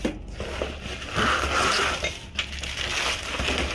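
Plastic packaging film crinkling and rustling as a plastic-wrapped mop head and pole are slid out of a cardboard box, with a few sharp clicks and knocks. The crinkling is loudest about one and a half to two seconds in.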